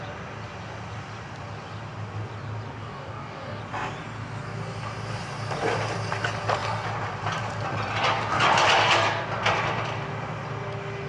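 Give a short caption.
Hitachi tracked excavator's diesel engine running steadily while its demolition grab crunches and splinters timber and rubble.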